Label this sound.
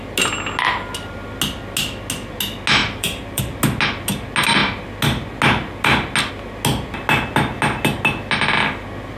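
hammer on anvil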